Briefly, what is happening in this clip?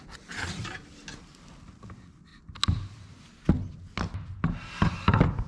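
Workbench handling: a pencil and a metal straightedge rubbing and scraping on a hardwood board, with scattered sharp knocks.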